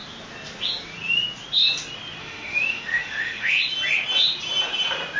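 Caged white-rumped shama singing: a varied run of clear, whistled phrases, ending in a series of short, even notes.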